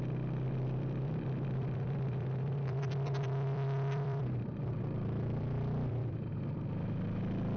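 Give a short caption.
BMW G310GS single-cylinder engine running under way on the move.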